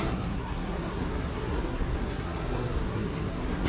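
Hong Kong tram running along its street track: a steady rumble, with a short knock right at the start and another near the end.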